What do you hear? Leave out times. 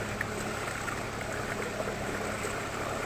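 Outboard motor running steadily at trolling speed with a low hum, under water rushing and splashing along the hull of a moving inflatable boat. A few faint knocks sound now and then.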